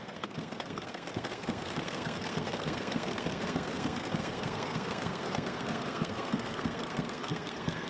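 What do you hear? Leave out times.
Many children striking and shaking homemade percussion instruments made from recycled material, together making a dense, rapid crackling clatter that imitates a mascletà firecracker barrage.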